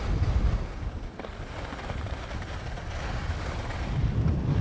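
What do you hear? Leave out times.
Wind rushing over the microphone of a camera worn by a skier moving downhill, mixed with the scrape of skis on packed, groomed snow.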